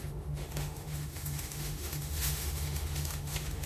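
Crinkling and rustling of the wig's paper and plastic packaging as the wig is lifted out of its box and handled.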